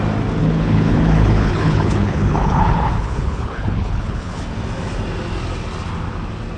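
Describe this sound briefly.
Road traffic.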